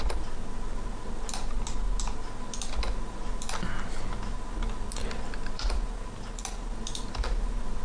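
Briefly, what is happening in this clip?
Computer keyboard keys and mouse buttons clicking in irregular short runs, as keyboard shortcuts are pressed repeatedly. A faint steady hum runs underneath.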